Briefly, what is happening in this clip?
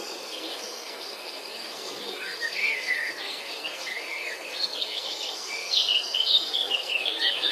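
Birds chirping and calling in short bursts over a steady, pulsing high insect trill like crickets.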